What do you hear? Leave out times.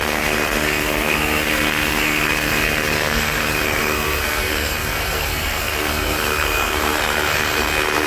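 Electric 450-size RC helicopter (FW450) running steadily in flight.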